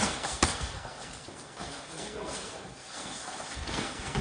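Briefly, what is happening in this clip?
Boxing gloves landing punches in sparring.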